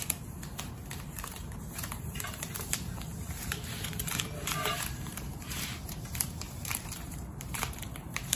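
Blue painter's tape being peeled off a wheel barrel and crumpled by hand: a run of small crackles and short tearing rips.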